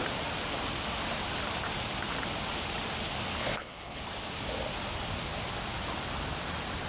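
Steady rushing water noise as a dog paddles across a pond, with a few faint splashy ticks. A single sharp click comes a little under four seconds in, after which the rush dips briefly and returns.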